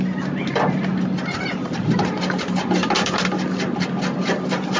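Paintbrush strokes scratching wet paint onto a rusty steel car panel, a run of short strokes loudest about three seconds in, over faint bird calls and a steady low hum.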